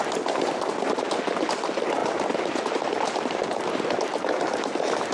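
Thoroughbred horses cantering, a rapid unbroken patter of hoofbeats.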